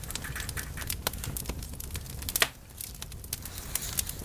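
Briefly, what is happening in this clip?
Wood fire crackling with irregular sharp pops and snaps.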